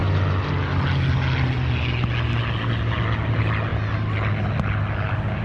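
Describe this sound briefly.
Propeller-driven airplane flying past with a steady engine drone.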